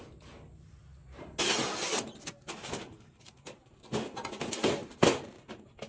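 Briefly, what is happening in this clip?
A large sheet panel on a metal frame being handled: knocks, scrapes and rustling as it flexes and shifts.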